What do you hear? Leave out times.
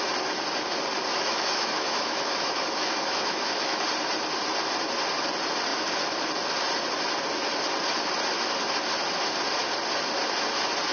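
Steady road and wind noise of a car driving at speed: an even hiss with no breaks or changes.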